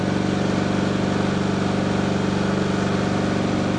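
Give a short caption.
Small gasoline engine running steadily at speed.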